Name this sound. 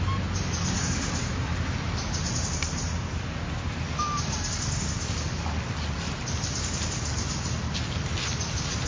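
animal call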